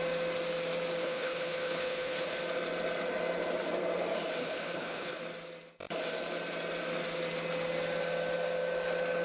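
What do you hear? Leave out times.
Comfyer 22.2V cordless stick vacuum running on high power, a steady motor whine, as its floor head sucks up dirt, sand and small rocks from a concrete floor.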